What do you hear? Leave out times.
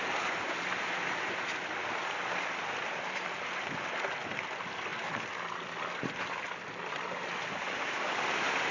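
Nissan Patrol GR Y61 driving along a muddy, puddled track: a steady rushing noise of tyres through wet mud and air at an open side window, swelling and easing a little.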